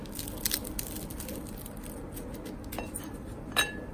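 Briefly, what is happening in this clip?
Crusty buttered toast bitten and chewed close to the microphone.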